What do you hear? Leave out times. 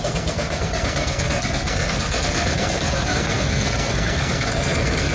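A 15-inch-gauge miniature railway train running, with wheels clattering over the rail joints.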